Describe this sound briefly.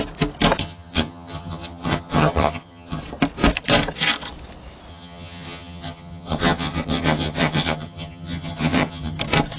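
Utility knife cutting and scraping away the excess fiberglass cloth along the edge of a cured, epoxy-coated rudder.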